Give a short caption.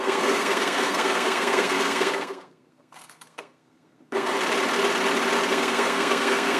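Brother overlocker (serger) stitching a knit side seam and underarm sleeve seam in one continuous line. It runs at a steady speed in four stretches with short stops between them.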